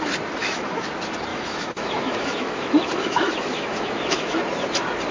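A cleaver peeling palm fruit, its blade scraping and snicking through the skin in many short, quick strokes, with birds calling in the background.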